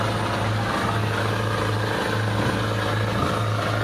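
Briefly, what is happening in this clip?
Passenger boat's engine running steadily under way, a constant low hum under the rushing of wind and water.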